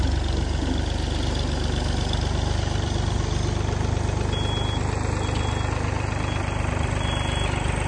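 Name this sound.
tractor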